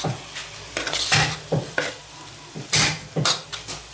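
A metal utensil scraping and knocking against a wok as stir-fried cabbage is scooped out onto a plate: several sharp clanks at irregular intervals.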